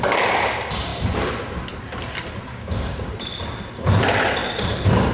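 Squash rally: the hard rubber ball smacked by racquets and hitting the court walls, several sharp strikes roughly a second apart, with rubber-soled shoes squeaking on the hardwood floor between them.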